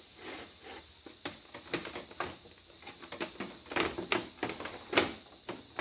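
Computer case side panel being handled and fitted onto the case: a run of knocks, clicks and scrapes, the loudest about five seconds in.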